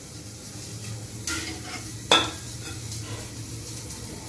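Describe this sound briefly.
A metal ladle scooping thick pea curry (ghugni) out of a pot and into a steel container, scraping and knocking on the metal.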